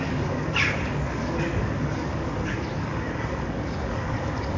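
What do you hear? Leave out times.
Steady outdoor rumble with a few short animal calls.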